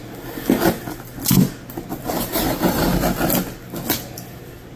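Small 'mini cleaver' box-cutter blade cutting along the taped seam of a cardboard mailer box. Two sharp clicks, then a scraping, rasping stretch about two seconds in, and another click near the end.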